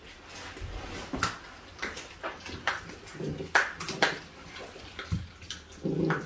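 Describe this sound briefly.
Dogs eating: wet chewing and licking, heard as scattered soft clicks and smacks.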